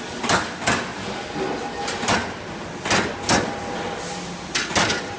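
Tailift VISE1250 NC turret punch press punching sheet steel: about seven sharp metallic bangs at uneven spacing, several in quick pairs, over the machine's steady running hum.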